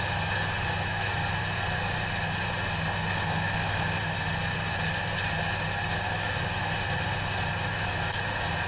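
Electric potter's wheel running steadily at throwing speed: a constant low motor hum with a thin high whine above it.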